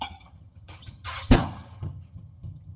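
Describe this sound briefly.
A fork or other cutlery clinking and scraping on a plate in a few short, sharp clicks.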